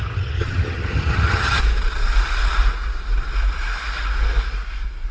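Wind buffeting an action camera's microphone during a ski descent, a heavy low rumble. Over it, the hiss of skis sliding on packed snow swells and fades.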